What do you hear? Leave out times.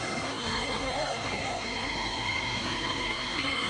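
JR West 225-series electric train moving off along the platform, with wheel and rail noise and steady high tones.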